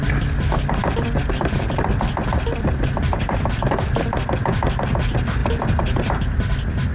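Ratchet wrench clicking in quick runs of short sharp clicks as it is swung back and forth on a fastener.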